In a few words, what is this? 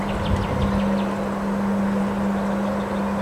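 wind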